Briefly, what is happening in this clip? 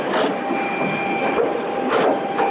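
Car assembly-line factory noise: machinery running continuously with frequent metallic clanks and knocks.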